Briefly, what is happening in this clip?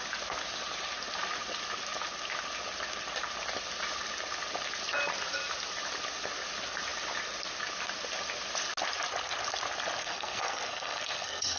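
Whole battered chicken deep-frying in a pot of hot oil: a steady sizzle with many sharp crackles and pops.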